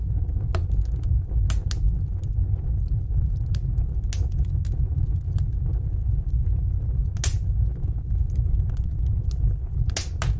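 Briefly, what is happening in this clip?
Wood fire burning in a fireplace.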